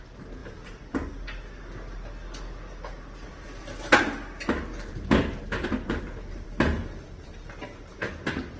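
Irregular sharp knocks and clatters of mice scrambling over aluminium cans on a glass-tank mouse trap, the loudest about four seconds in.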